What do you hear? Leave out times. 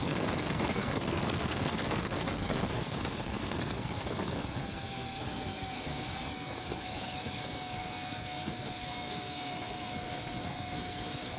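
Gas turbine engine of a Rover Jet 1 recreation running under way.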